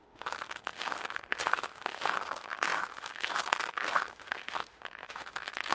Middelkerke, Belgique - Solen shells
During the low tide on a vast sandy beach, walking on shells. There's a small mountain of solen shells, called in french "knives".